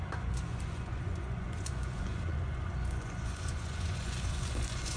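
A few light clicks over hot oil in a frying pan, then sizzling from about two and a half seconds in as okra omelette batter is spooned into the oil.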